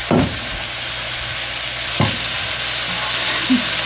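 Wok sizzling steadily as freshly added soaked basmati rice and vegetables fry, with two sharp knocks of a metal spoon against the wok, the louder about a third of a second in and a second one about two seconds in.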